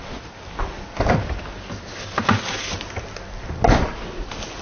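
A few soft knocks of handling, then one louder sharp wooden knock a little before four seconds in from the cabinet-fronted door of a built-in kitchen fridge.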